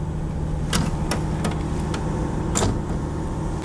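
Diesel railcar's engine and running noise, a steady low hum, loud through an open window, broken by a few sharp clicks and knocks.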